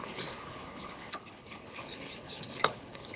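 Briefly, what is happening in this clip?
A herd of Nili-Ravi water buffaloes moving about a dirt yard, with scattered light clinks and knocks at irregular intervals.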